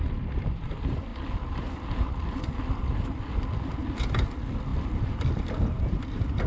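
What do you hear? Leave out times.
Electric mountain bike being ridden, its rear freehub buzzing as the wheel turns, with a steady hum that comes and goes. Under it are tyre rumble, wind on the microphone and scattered knocks from the trail.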